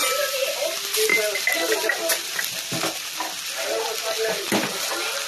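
A thin usuyaki pancake frying on a thick iron teppan griddle, sizzling steadily, with a few sharp clicks, the loudest one near the end.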